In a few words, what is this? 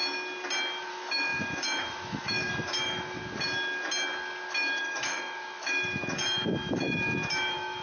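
crossing bell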